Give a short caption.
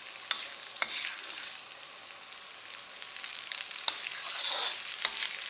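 Flat rice noodles with shrimp and pork sizzling in a hot wok while a spatula stirs and tosses them, its many quick scrapes and knocks against the pan sounding over a steady hiss.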